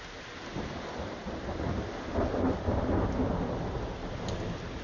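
Thunder rumbling over steady heavy rain: the rumble swells about a second in, is loudest in the middle and slowly dies away.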